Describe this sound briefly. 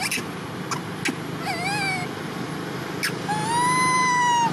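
Infant long-tailed macaque crying.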